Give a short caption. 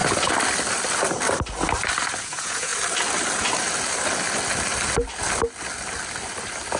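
Water rushing down the rain-gutter channels of a water marble run.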